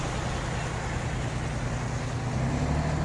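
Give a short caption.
Tour launch's engine running with a steady drone.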